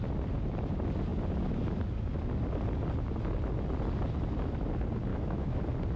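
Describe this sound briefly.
Steady low rumble of wind buffeting the action camera's microphone, mixed with the road noise of a moving vehicle.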